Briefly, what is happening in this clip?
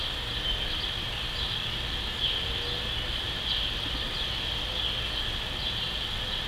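A steady chorus of insects trilling, high-pitched and unbroken, over a low, even rumble.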